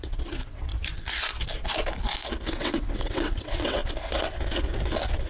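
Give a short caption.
Close-miked eating.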